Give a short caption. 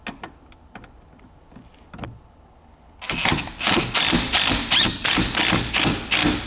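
A few light clicks and knocks of handling.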